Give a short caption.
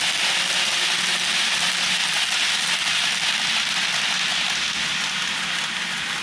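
N-gauge model of the KATO 683 series 4000 'Thunderbird' electric train running on layout track: a steady hissing rush of small metal wheels rolling on the rails.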